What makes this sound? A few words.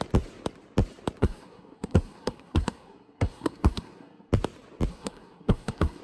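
firework cake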